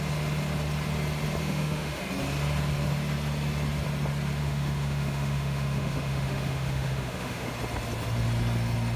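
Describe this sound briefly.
Go-kart engine running steadily while driving along a street, its pitch shifting a few times as the speed changes.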